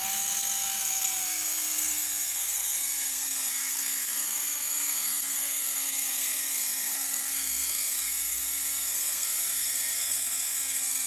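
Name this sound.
tile saw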